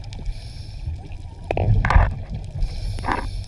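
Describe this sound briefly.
Underwater sound through a diver's camera: a muffled rumble of water, scattered clicks, and a few louder gurgling bursts of exhaled scuba bubbles.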